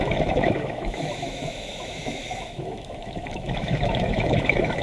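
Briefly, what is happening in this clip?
Scuba regulator breathing underwater.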